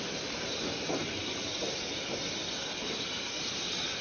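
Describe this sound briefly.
Steam train of a Hunslet Austerity saddle tank and Mk1 carriages drawing slowly into a station platform. A steady hiss of steam runs over the sound of the wheels on the rails.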